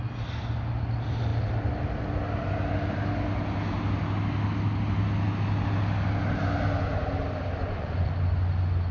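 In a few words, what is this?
vehicle engine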